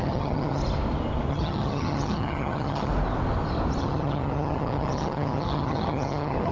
Berlin: Vermessungspunkt Friedel- / Pflügerstraße - Klangvermessung Kreuzkölln ::: 28.04.2011 ::: 09:45